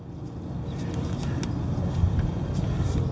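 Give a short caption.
Small metal clicks and clinks from hand work on a scooter's front axle and wheel hub parts.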